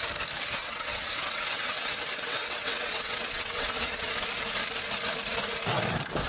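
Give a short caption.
Hand ice auger drilling a hole through river ice.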